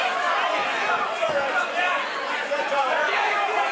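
Crowd of spectators at a cage fight talking and shouting, many voices overlapping continuously.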